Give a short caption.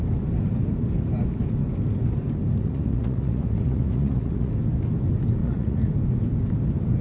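Steady low cabin noise of an Airbus A330-300 on final approach, from its Rolls-Royce Trent 772B engines and the airflow over the wing with its flaps extended.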